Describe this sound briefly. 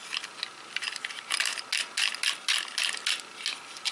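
Hard plastic clicks as a small black plastic monitor mount is handled and worked in the hands.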